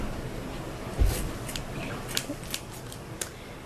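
Scissors snipping through T-shirt fabric as strips are cut on a slant: a run of short, sharp cuts, with a dull thump about a second in.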